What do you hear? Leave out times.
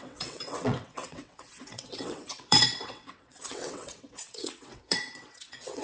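Ceramic spoons and chopsticks clinking against porcelain soup bowls, with phở noodles being slurped between the clinks. A few sharp ringing clinks stand out.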